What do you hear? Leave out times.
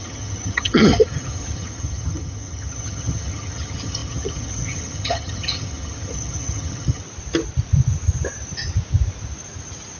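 Steady high-pitched drone of insects chirring.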